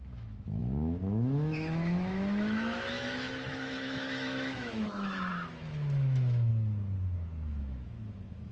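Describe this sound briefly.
Toyota Altezza RS drifting.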